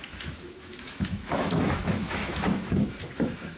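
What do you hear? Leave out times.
Wheaten terrier puppy playing with toys on a hardwood floor: irregular scuffling, knocks and soft thumps as plastic ring toys and a fabric mat are grabbed and dragged.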